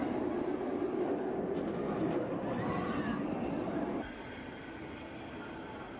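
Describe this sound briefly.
Bolliger & Mabillard inverted coaster train running on its steel track, mixed with the chatter of people.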